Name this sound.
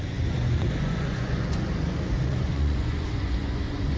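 car engine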